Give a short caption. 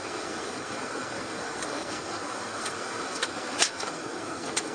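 Train running through station points and crossings: a steady running rumble and rattle, with the wheels clicking sharply over switch frogs and rail joints.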